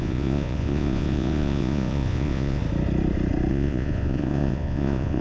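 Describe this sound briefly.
ATV engine running as it is ridden along a dirt trail, its note rising and falling with the throttle.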